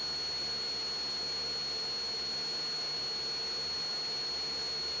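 Cessna 172 Skyhawk's single piston engine and propeller running steadily at climb power, heard inside the cockpit, with a thin steady high-pitched whine over the drone.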